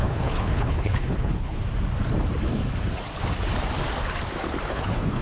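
Wind buffeting the microphone in a heavy, uneven low rumble, over the steady rush and splash of river water as a kayak runs a choppy riffle.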